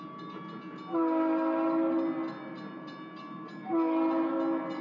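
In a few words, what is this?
train horn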